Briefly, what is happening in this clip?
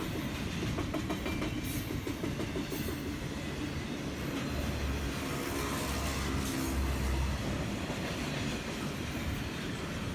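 Union Pacific double-stack intermodal freight train's container-laden well cars rolling past close by: a steady, loud rumble of cars and wheels, with wheels clicking over rail joints throughout.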